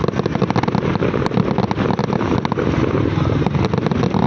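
Fireworks going off in quick succession: many sharp pops and cracks packed close together over a steady noisy rumble.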